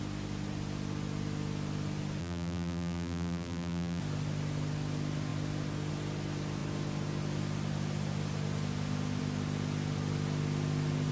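Steady electrical hum under an even hiss, the noise floor of an old analogue video recording with no programme sound. It grows slightly louder near the end.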